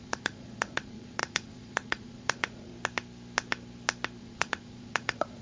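Small tactile push button on a BLE Shark Nano handheld clicking quietly as it is tapped over and over, the clicks mostly in quick pairs, about two pairs a second.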